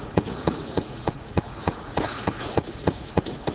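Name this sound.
ticking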